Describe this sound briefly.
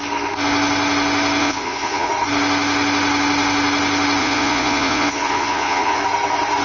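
Belt grinder running an 80-grit belt, grinding a steel san mai knife blade held in a jig.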